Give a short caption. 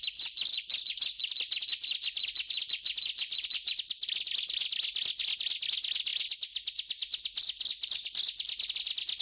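Ciblek (bar-winged prinia) calling loudly: a rapid, unbroken stream of sharp high chirps.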